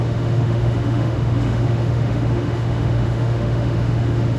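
Steady low drone with a faint hiss, unchanging throughout; no cat sounds stand out.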